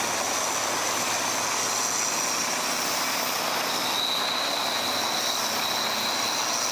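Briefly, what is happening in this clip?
Large whole-tree wood chipper running under load as a tree is fed into it: a loud, steady mechanical noise of engine and cutting drum.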